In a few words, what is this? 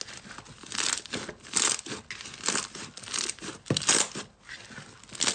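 slime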